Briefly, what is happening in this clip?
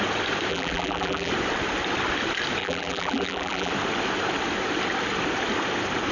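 Shallow river water flowing and rippling steadily over stones and a stone weir, with a few brief sharp knocks or splashes here and there.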